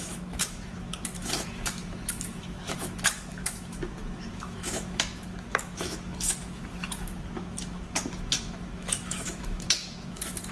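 Small shellfish being eaten by hand: a quick, irregular run of sharp clicks and cracks from the little shells at the mouth and fingers, over a steady low hum.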